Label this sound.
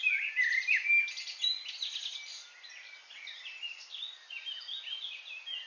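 bird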